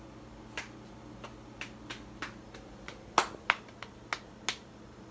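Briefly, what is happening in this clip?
About ten sharp, irregular clicks and taps.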